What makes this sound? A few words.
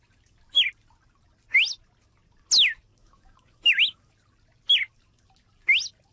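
songbird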